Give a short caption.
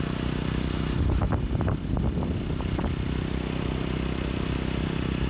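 Motorcycle engine running steadily while riding.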